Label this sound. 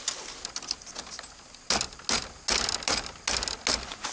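wood chopping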